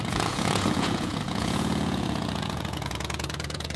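Harley-Davidson Softail Slim's V-twin engine revving as the motorcycle pulls away, swelling in pitch and easing off about two seconds in, then running on steadily.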